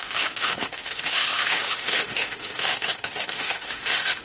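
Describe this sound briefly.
A packet of sweets being handled.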